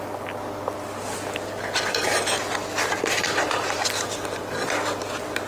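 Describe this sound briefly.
Scattered clicks, taps and rustling as an LED street light's driver circuit board is handled in its black insulating sleeve inside the light's housing and pulled out.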